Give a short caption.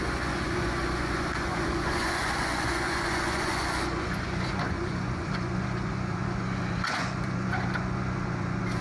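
Water mist lance spraying into a car's engine bay to put out an engine fire: a steady hiss over the drone of a pump engine, with a few sharp cracks.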